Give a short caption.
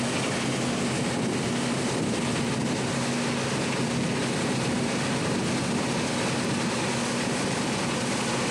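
Deutz-Fahr M35.70 combine harvester at work, its engine and threshing machinery giving a steady, even drone with a low hum, with a tractor running alongside.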